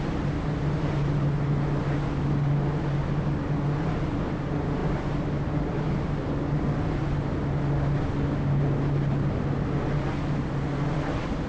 Zhunan Township, Miaoli County - In the woods
In the woods, wind, Wind Turbines, Zoom H2n MS+XY